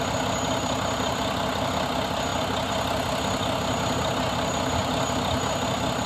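2020 Mack MP8 13-litre inline-six diesel engine idling steadily, with a thin high whine running over it.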